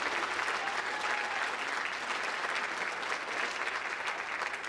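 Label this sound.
audience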